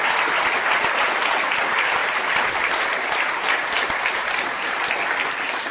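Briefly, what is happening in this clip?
Theatre audience and cast applauding together.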